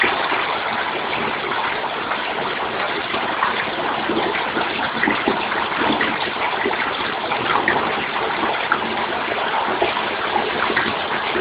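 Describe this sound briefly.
Running water, trickling and gurgling steadily with many small splashes.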